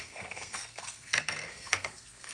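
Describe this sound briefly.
Marbles clicking and knocking as they run down a marble run.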